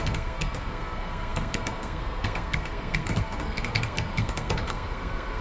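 Keystrokes on a computer keyboard, quick taps in irregular runs and pauses, over a faint steady hum.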